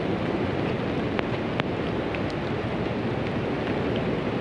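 Steady rush of fast-flowing river water near Cumberland Falls, an even wash of noise, with two brief faint clicks a little over a second in.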